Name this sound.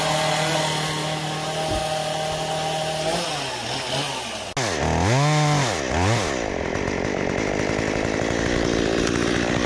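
chainsaw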